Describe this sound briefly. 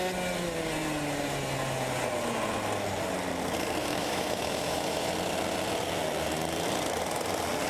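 Racing kart engine heard onboard, running hard at speed.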